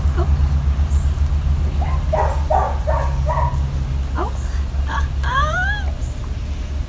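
A dog whining: a quick run of four short whimpers, then a few rising whines, over a steady low hum.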